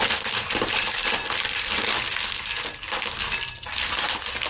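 Plastic food packaging crinkling as it is handled, starting suddenly and going on without a break.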